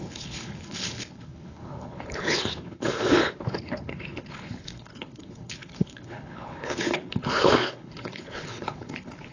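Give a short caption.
Close-miked eating of budae-jjigae (Korean army stew): loud slurps of ramen noodles and soup, several times over, with chewing and wet mouth sounds between them.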